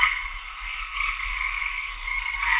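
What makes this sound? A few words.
frog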